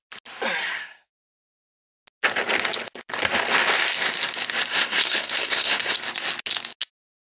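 Dry pet food poured from a cardboard box into a bowl on the floor: a dense rattle of kibble hitting the bowl for about four and a half seconds, then a shorter shake near the end.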